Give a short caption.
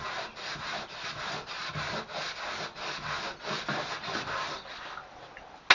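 Hand sanding of a varnished wooden panel with a sanding block: sandpaper rubbing over the wood in quick back-and-forth strokes, scuffing back the varnish between coats.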